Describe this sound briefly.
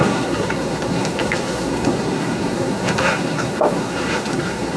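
A wooden spoon stirs and scrapes in an enamel saucepan of thin liquid, knocking against the pan's sides and bottom.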